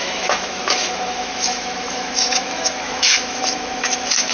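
Handling noise on a handheld phone: scattered short rustles and clicks at irregular moments, a sharp one about half a second in and a cluster near the end, over a faint steady hum.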